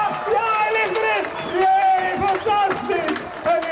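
Men yelling and cheering in raised voices, with a crowd shouting behind them.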